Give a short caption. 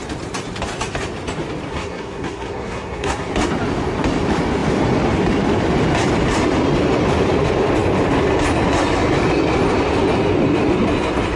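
Small steam tank locomotive sounding its steam whistle.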